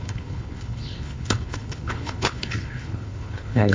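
Scattered sharp plastic clicks and snaps, about a dozen, as the clip-together plastic rear housing of a TOTAL TG10710026 angle grinder is pried apart by hand.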